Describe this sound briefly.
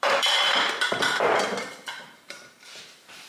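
Kitchen items being handled and set down on a countertop.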